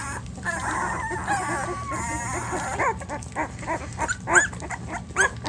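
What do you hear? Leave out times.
A litter of newborn Small Münsterländer puppies, 12 days old, whimpering and squealing in many high, wavering squeaks that overlap, with quick clicking noises as they nuzzle and mouth at a hand.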